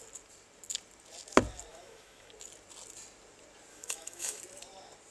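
Close-up mouth sounds of biting and chewing a soft roasted marshmallow, with small wet clicks throughout. A single sharp knock about one and a half seconds in is the loudest sound.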